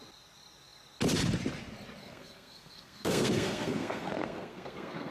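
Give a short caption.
TNT Fireworks 'Arsenal' consumer firework going off.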